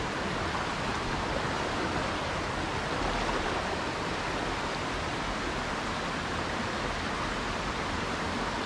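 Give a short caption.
Mountain stream water rushing over rocks, a steady, even rush throughout.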